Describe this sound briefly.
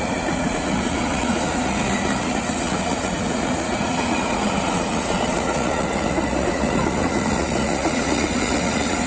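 Freight train wagons rolling past at close range: a loud, steady rumble and clatter of steel wheels on the rails.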